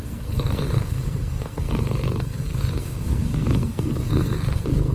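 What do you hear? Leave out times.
Long-haired domestic cat purring steadily while being stroked on the head, a sign of contentment.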